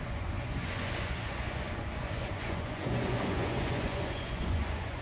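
Heavy rain and road spray hitting a moving Scania bus, a steady rushing noise with a low rumble of the bus underneath.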